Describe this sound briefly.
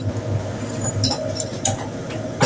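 Close-up eating sounds: a few short slurps of noodles, with wooden chopsticks clicking and scraping in a plastic food tray.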